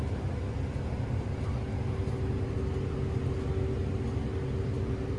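New Holland combine running steadily while harvesting wheat, heard from inside the cab: a loud, even drone of the engine and threshing machinery, with a steady hum growing stronger about halfway through.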